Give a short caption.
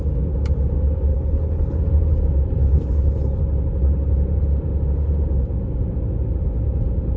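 Diesel all-wheel-drive vehicle being driven.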